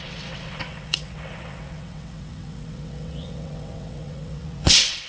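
A single suppressed shot from an AR-15 SPR rifle fitted with a SilencerCo Omega suppressor, about four and a half seconds in: a sharp crack that dies away in under half a second. Two faint ticks come a second or so earlier.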